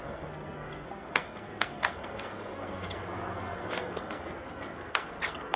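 A child's football being bounced and kicked on a concrete patio: a handful of sharp, scattered knocks, with light footsteps.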